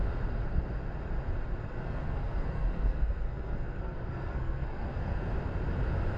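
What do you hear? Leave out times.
Wind buffeting the microphone during a downhill ski run.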